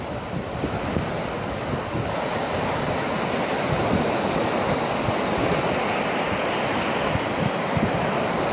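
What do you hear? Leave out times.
Surf: small waves breaking at the shoreline and washing up the sand around a rock, a continuous foaming wash that swells and ebbs.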